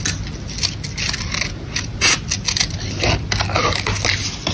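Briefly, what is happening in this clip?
Small scissors snipping through printed paper in a run of faint, irregular snips, cutting out a figure by hand.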